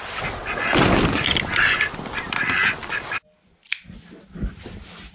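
A thump about half a second in, followed by hens clucking and squawking; after a cut, straw from a bale rustling and crackling as it is handled.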